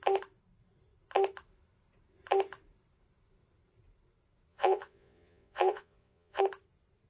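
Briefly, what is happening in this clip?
WURUI D300 mobile radio's key beeps as its menu buttons are pressed.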